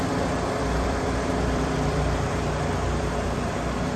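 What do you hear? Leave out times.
Kenworth T680 semi-truck's diesel engine running as the tractor pulls away across the lot, a steady low drone that slowly fades.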